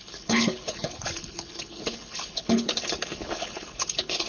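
Wet squelching and slapping of hands digging through mud and shallow water: a string of short, sharp splats, the loudest about half a second in.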